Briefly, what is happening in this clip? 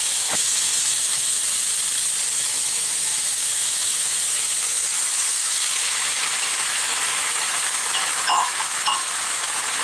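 Tofu cubes and sliced leek with ginger sizzling steadily in oil in a frying pan over high heat.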